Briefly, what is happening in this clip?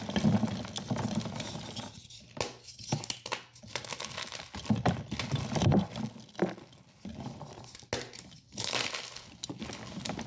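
Blocks of blue-dyed gym chalk being crushed and crumbled by hand.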